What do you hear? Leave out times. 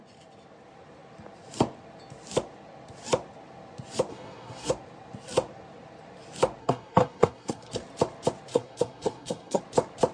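Kitchen knife chopping burdock root on a wooden cutting board.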